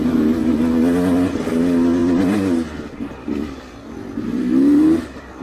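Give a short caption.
Sherco enduro dirt bike engine under hard riding, revving up and down over and over as the throttle opens and shuts, with brief drops where it comes off the gas.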